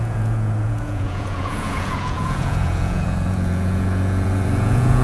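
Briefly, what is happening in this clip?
Classic Mini's 998 cc A-series four-cylinder engine running under way, loud and buzzy.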